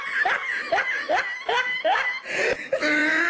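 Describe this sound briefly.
Laughter.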